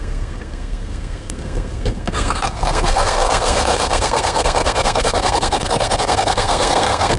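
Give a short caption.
A kitchen knife chopping through peeled lotus root on a wooden board, a few sharp cuts.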